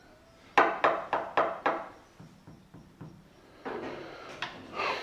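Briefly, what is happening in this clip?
Knocking on a wooden door.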